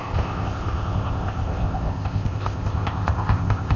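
Wind buffeting the microphone in a low, uneven rumble, with a run of light clicks or taps, about three or four a second, starting about one and a half seconds in.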